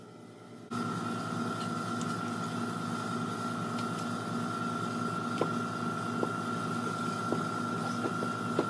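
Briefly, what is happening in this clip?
A steady mechanical drone throughout.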